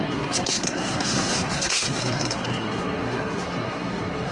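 Styrofoam boxes being shifted and slid against one another, with a short sharp scrape about two seconds in and a brief one near the end, over steady background noise.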